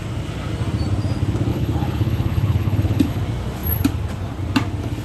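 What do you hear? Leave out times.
Outdoor street-market background.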